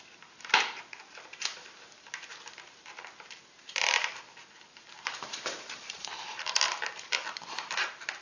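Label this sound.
hand tools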